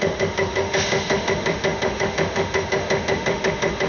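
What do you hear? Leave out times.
Injector test bench running with a steady mechanical hum.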